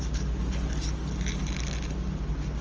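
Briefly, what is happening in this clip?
Small craft scissors faintly snipping through thin paper in short, scattered cuts, over a low steady hum.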